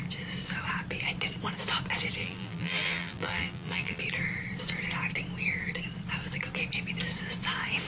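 A woman whispering close to the microphone over a steady low hum.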